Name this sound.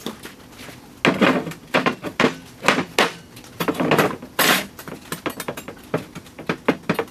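MIG welder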